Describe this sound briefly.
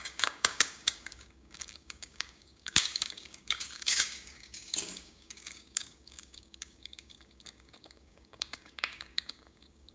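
Hands handling and taking apart a plastic emoji spring bobblehead toy: a dense run of small plastic clicks, rattles and crinkles with the jangle of its coiled spring. It starts sparse with a few single clicks.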